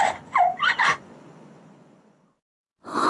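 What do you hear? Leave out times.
A voice actress's excited, breathless gasps and short voiced breaths, acting a character's joy and excitement at a reunion through breathing alone.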